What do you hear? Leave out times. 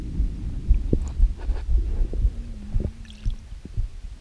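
Muffled underwater noise picked up by a chest-mounted camera in its waterproof housing: a low rumble with irregular soft thumps and knocks as the freediver's body moves in the water.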